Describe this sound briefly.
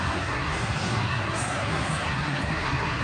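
Double-stack intermodal freight train's loaded well cars rolling past: a steady noise of steel wheels on rails.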